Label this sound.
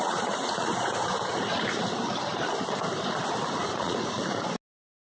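stream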